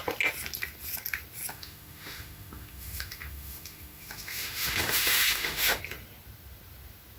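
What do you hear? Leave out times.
A Pomeranian licking a person's skin.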